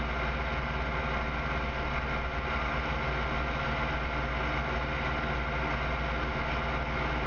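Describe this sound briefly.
Ultralight trike's engine running steadily in flight, with wind rushing over the wing-mounted microphone.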